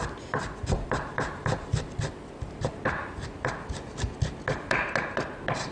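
Chef's knife cutting thinly sliced beef into fine strips on a wooden cutting board, the blade knocking the board about four times a second, with one louder strike about four and a half seconds in. The strips are cut thin so the beef will mince easily afterwards.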